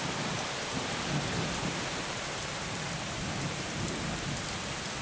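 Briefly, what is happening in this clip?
Heavy rain falling steadily during a thunderstorm.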